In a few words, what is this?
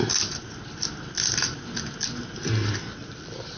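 puri shells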